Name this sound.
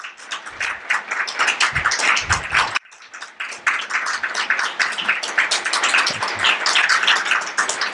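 applause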